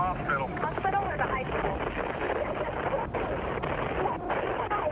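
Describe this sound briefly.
Garbled two-way radio voice traffic, muffled and narrow-sounding, over a steady rushing static.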